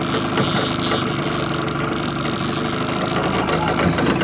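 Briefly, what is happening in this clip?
Boat's outboard motor idling steadily, a constant, even hum.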